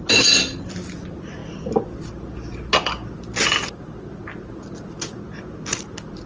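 A handful of short clinks, knocks and rustles from kitchen handling as toppings are added to a sandwich on a wrapping sheet, the loudest about half a second in and smaller ones at irregular gaps after it.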